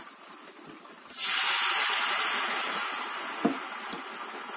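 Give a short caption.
Pancake batter poured from a ladle into a hot six-well pancake pan, sizzling sharply each time it hits the metal.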